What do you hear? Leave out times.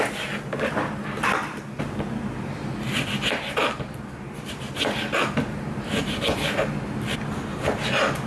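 Kitchen knife cutting an orange into wedges on a plastic cutting board: irregular knocks of the blade hitting the board, over a steady low hum.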